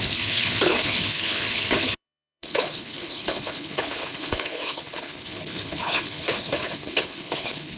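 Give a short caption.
Chopped onions sizzling in ghee in a metal frying pan, being sautéed toward golden while a metal ladle stirs them, scraping and clicking against the pan.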